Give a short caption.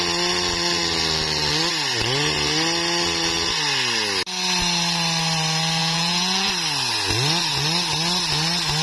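STIHL MS 382 two-stroke chainsaw running at full throttle through a thick wadang log.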